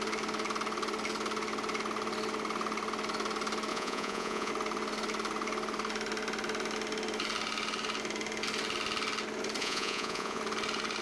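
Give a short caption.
8mm film projector running: a steady motor hum with a fast mechanical clatter.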